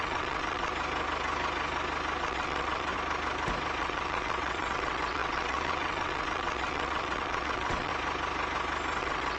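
Tractor engine running steadily at idle, an even unchanging engine sound laid over the toy tractor model.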